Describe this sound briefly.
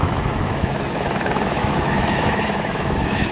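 Helicopter hovering low, its rotor beating and engine running steadily, while it draws water up a snorkel hose to refill its tank.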